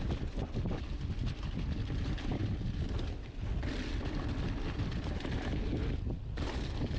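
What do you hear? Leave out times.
Wind buffeting the camera microphone as a mountain bike rolls quickly downhill. The tyres crackle through dry fallen leaves and the bike rattles over the trail.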